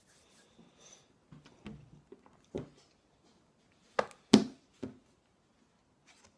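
A few short knocks and taps of a deck of playing cards and a tiny plunger being handled and set down on a wooden table, the loudest about four seconds in, with light rubbing between.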